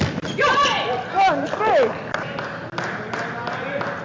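A few table tennis ball hits, then loud excited shouting by players from about half a second to two seconds in, rising and falling in pitch, as the point is won, in a large hall.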